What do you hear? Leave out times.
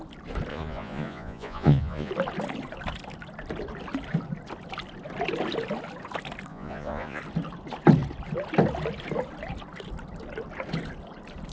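Canoe being paddled on calm water: a continuous patter of dripping and gurgling water from the paddle and along the hull.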